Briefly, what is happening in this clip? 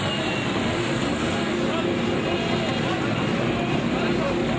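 Busy street noise of traffic and many voices.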